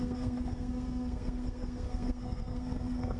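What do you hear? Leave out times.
Blade 350QX quadcopter's electric motors and propellers humming at a steady pitch as it hovers, with wind rushing over the microphone.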